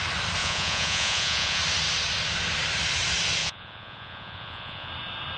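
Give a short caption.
Boeing 737's twin CFM56 turbofan engines running loud and steady: a wide rushing jet noise.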